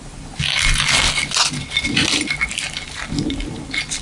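Flaky puff pastry of a baked sausage roll crackling as it is pulled apart by hand on a ceramic plate, with a serrated knife clinking against the plate. The crackles and clinks come in a cluster about a second in, then lighter ones follow.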